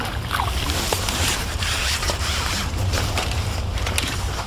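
A carbon fishing pole being slid back through the hands, a rustling, scraping sound with small clicks, strongest from about a second and a half to three seconds in, over a steady low rumble.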